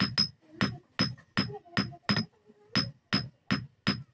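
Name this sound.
hammer on anvil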